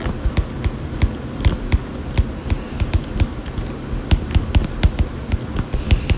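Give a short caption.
Stylus tip tapping and clicking on a tablet's glass screen during handwriting.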